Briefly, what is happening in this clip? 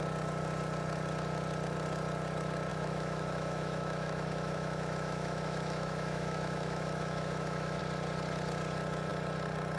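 A small engine running steadily.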